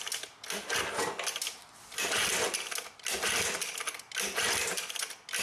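Two-cylinder two-stroke engine of a 1971 Evinrude 9.5 hp outboard being turned over by its pull-start rope about six times, roughly once a second. Each pull is a burst of fast clicking and whirring as the engine spins freely with its spark plugs out, to work fogging oil around the cylinders.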